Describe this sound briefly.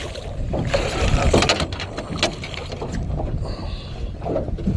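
Wind rumbling on the microphone and water lapping and splashing against a small fishing boat, with a few sharp knocks as a landing net is dipped in the water beside the hull.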